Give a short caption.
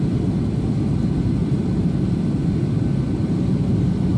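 Steady cabin noise inside a Boeing 737-800 on approach: the low drone of its CFM56 turbofan engines and the rush of air along the fuselage, heard from a window seat beside the wing, with a faint steady hum underneath.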